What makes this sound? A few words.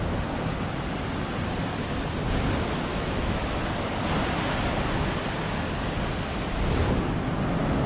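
ocean waves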